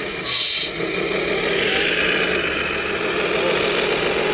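Radio-controlled MAN KAT1 6x6 scale trial truck running as it crawls over concrete blocks: a steady motor drone that wavers in pitch, with a brief high-pitched sound about half a second in.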